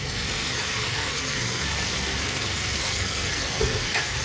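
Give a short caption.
Udon noodles with tuna, onion and green onion sizzling steadily in an oiled frying pan while being tossed with tongs, with a few sharp clicks of the tongs against the pan.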